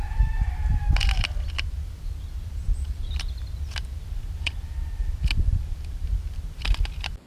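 Small birds feeding on a bird table: sharp taps come every second or so, with a cluster about a second in and another near the end, over a low wind rumble on the microphone. About half a second in, one drawn-out call a little over a second long sounds, slightly falling in pitch. All sound cuts off suddenly just before the end.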